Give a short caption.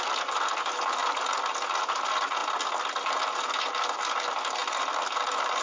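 Water running out of a downspout and splashing onto wet paving: a steady, dense crackle of small splashes with no deep rumble.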